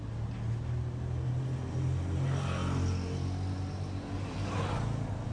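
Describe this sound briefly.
Street traffic: a motorcycle engine runs past.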